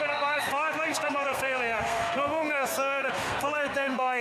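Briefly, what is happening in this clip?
A racecourse crowd yelling and cheering as the horses run to the finish: many voices at once, some long held shouts, with scattered sharp claps or clicks.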